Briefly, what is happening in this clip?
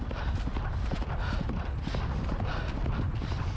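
Horse cantering on a grass track: a steady run of hoofbeats over a low rumble, heard from the saddle.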